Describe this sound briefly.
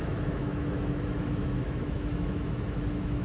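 Automatic tunnel car wash heard from inside the car: a steady rumble of water jets and rotating brushes working over the car, with a constant machinery hum.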